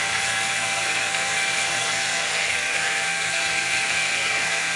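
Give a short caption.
Handheld Flex electric polisher running steadily with a high motor whine, its spinning abrasive disc grinding and honing a vertical stone wall.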